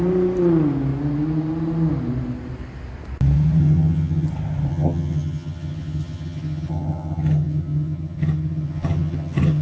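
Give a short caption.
Sports car engine pulling away and being revved in city traffic.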